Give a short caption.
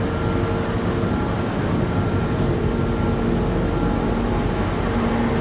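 Steady mechanical running noise with a few faint steady hum tones and no distinct strokes or impacts, typical of loading machinery at work.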